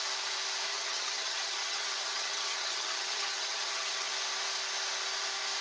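Electric chainsaw running steadily at full speed: a constant motor whine over the rush of the spinning chain.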